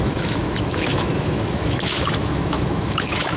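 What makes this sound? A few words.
fish splashing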